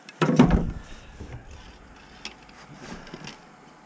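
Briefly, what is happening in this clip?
Handling noise on a GoPro's mount: scattered light clicks and taps.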